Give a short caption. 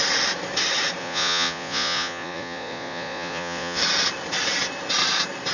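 Laser welding head on a prismatic battery module line welding the cell terminal poles.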